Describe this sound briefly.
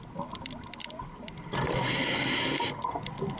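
Scuba regulator exhalations underwater.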